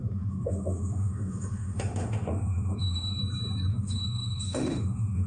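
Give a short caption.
A stainless steel cooking pot and its glass lid handled on a gas stove: a few sharp metal-and-glass knocks and clinks.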